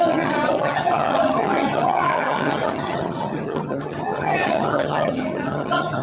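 Several people talking and calling out at once, a babble of voices in which no single speaker stands out, louder calls in the first half.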